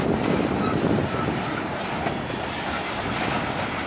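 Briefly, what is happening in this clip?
Freight cars of a manifest train rolling past with a steady rumble and the clack of wheels over rail joints.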